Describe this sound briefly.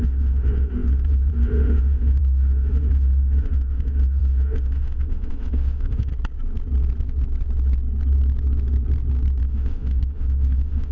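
Wind buffeting the microphone of a camera on a bicycle coasting downhill, a loud, steady low rumble, with the tyres rolling on a dirt and gravel road underneath and a few faint clicks.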